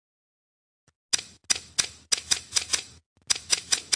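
Google Pixel 2 camera shutter sound from the phone's speaker, repeating in quick succession at about four snaps a second as pictures are taken one after another with no shutter delay. The snaps start about one and a half seconds in and pause briefly near the three-second mark.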